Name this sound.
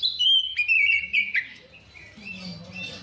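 magpie-robin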